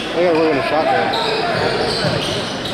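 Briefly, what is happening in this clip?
Live high school basketball game sound in a gym: a basketball bouncing and sneakers squeaking on the hardwood court over a steady murmur of crowd voices, echoing in the large hall.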